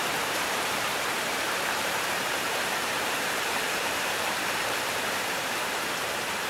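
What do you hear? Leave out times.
Rocky mountain stream rushing over and between boulders: a steady, even rush of water.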